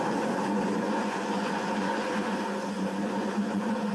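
Blender running steadily, chopping pears into a purée, with a constant motor hum under a broad whirring noise.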